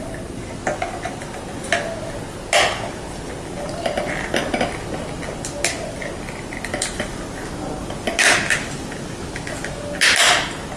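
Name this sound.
plastic parts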